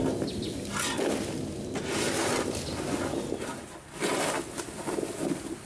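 Dried ears of corn being shovelled and tossed onto a pile, the cobs clattering and rustling in several separate bursts.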